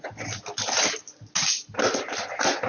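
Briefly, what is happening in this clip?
Plastic shrink wrap crinkling and cardboard trading-card boxes rustling as they are unwrapped and opened, in a run of irregular crackles.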